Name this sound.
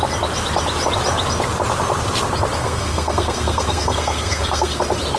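songbird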